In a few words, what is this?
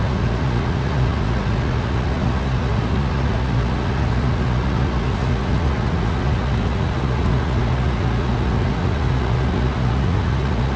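room hum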